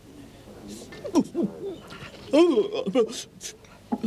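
A person's voice making short wordless vocal sounds with sweeping, rising and falling pitch, in two bursts about a second in and again after two and a half seconds.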